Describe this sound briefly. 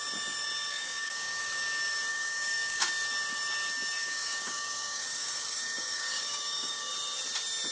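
Electric plunge router running at full speed with a steady high whine, its bit cutting grooves into a wooden panel.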